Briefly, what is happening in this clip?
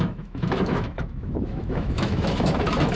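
Scrap metal being unloaded by hand from a truck bed: irregular scraping, rattling and clanking of wire frames and sheet metal, one piece after another.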